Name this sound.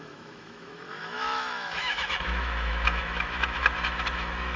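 motorcycle engine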